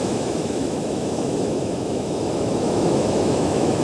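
Ocean surf breaking and washing up a sandy beach: a steady rush of waves that swells a little about three seconds in.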